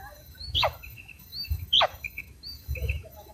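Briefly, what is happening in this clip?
Female common quail (batair) calling.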